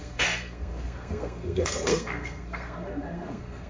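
Metal chopsticks clatter lightly against small side-dish bowls while a leaf wrap is assembled, with a short murmur from a man about two seconds in.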